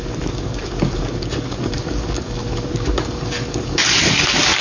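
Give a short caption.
Baking parchment being spread out and smoothed by hand on a wooden table.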